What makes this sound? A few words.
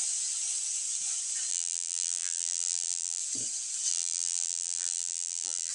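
frying food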